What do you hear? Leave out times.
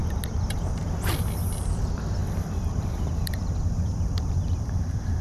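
Steady high-pitched insect chorus over low outdoor rumble.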